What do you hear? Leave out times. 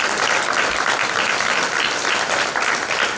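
Audience applauding: many hands clapping steadily, welcoming a speaker to the podium.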